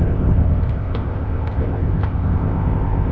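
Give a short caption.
Caterpillar crawler dozer's diesel engine running hard under load, heard from the cab, its pitch dipping and recovering several times as the blade pushes dirt and stumps. Occasional knocks and clanks sound over the engine.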